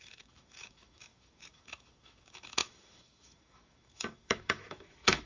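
Scissors snipping through faux fur in a series of short, sharp cuts, trimming the excess fur at the edge of a slider; the cuts come quicker and louder in the second half, ending in a heavier knock near the end.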